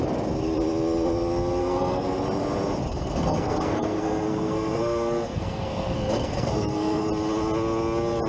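Yamaha DT180's single-cylinder two-stroke engine under way, its pitch climbing in several pulls broken by gear changes, with a brief easing off a little past halfway. A heavy rush of wind noise runs underneath.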